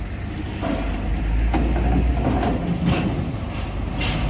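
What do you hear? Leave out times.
Steady low rumble of heavy vehicle engines, with a few short knocks scattered through it.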